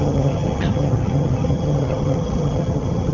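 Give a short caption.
Tram running on its rails, heard from inside the car: a steady low rumble with a few soft low knocks.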